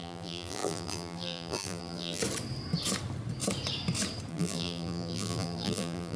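Knife chopping on a thick wooden chopping block: a string of sharp, uneven knocks, about two a second.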